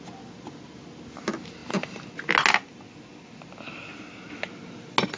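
Small plastic toy figures and dollhouse pieces being handled: scattered light clicks and rustles, with one louder rustle about two and a half seconds in and another cluster near the end.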